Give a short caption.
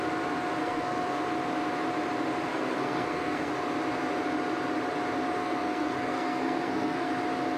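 Crankshaft milling machine running during rough milling: a steady mechanical whir with a constant whine that neither rises nor falls.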